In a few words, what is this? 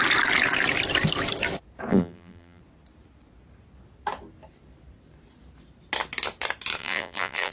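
pouring liquid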